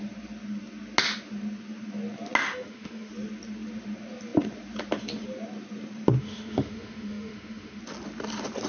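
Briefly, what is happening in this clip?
Handling noises at a table: scattered sharp clicks and knocks from a cup and a plastic ketchup squeeze bottle.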